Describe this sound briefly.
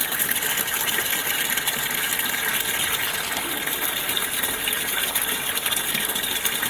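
Water gushing steadily from a Sanyo top-loading washing machine's inlet into the tub and splashing onto the water already in it. The machine is still filling at its lowest water-level setting with the tub nearly full: it is not cutting off the water or starting to wash.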